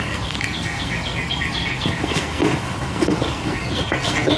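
Light plastic clicks, four of them in the second half, as a LED door courtesy light is plugged into its wiring connector and pushed into the door panel. Behind it, a bird chirps over and over in short falling notes.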